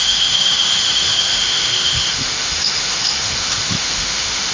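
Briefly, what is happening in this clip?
An insect trilling.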